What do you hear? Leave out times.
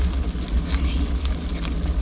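Steady low rumble of wind buffeting the microphone, mixed with rolling noise, while riding an e-bike.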